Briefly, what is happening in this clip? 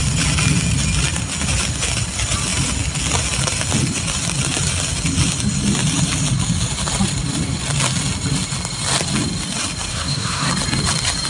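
Two gold wire sparklers burning with a faint, irregular crackle of tiny pops, over a low background rumble.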